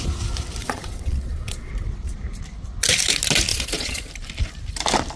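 Bursts of cracking and crunching over a low rumble: a loud cluster about three seconds in and a shorter one about five seconds in.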